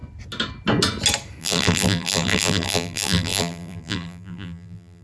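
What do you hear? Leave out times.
Hydraulic press working to push an old crankshaft bearing sleeve out of an aluminium ATV engine case.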